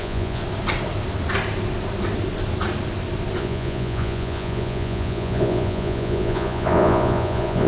new year's eve afternoon, noise of bangers and other fireworks, someone smashes bottles in the bottle bank, noise of steps in the snow, planes crossing the sky and the noise of the gas heating
the city, the country & me: december 31, 2009